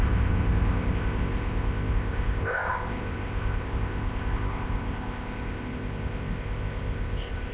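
Steady low background rumble with a faint hum, and a short pitched tone about three seconds in.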